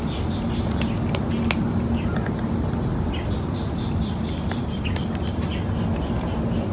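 Cats crunching dry kibble: irregular sharp little clicks and crunches, with repeated high chirps in the background.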